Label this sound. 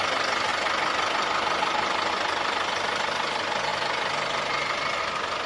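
tractor engine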